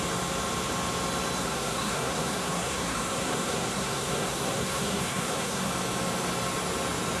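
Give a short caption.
Giddings & Lewis G60T horizontal boring mill running under power: a steady electric hum and whir.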